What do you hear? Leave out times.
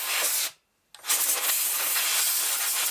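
Compressed-air blow gun hissing in long, loud blasts as it blows caked dust off a petrol RC buggy's carburettor.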